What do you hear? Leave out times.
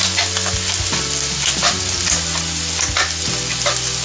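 Sliced carrot, bell pepper and onion sizzling in a non-stick frying pan.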